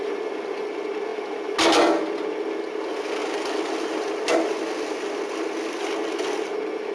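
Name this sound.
binding machine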